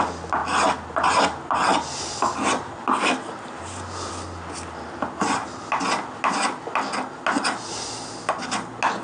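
A hand spokeshave taking short cuts along the edge of a curved timber cutout, easing the sharp edges. It makes quick scraping strokes, about two a second, with a short pause about three and a half seconds in.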